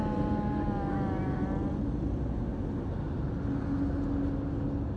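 Steady low rumble of road traffic. In the first two seconds a drawn-out pitched sound falls slightly in pitch, and a steady low engine-like hum follows later.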